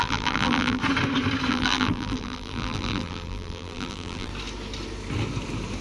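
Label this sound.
diesel engine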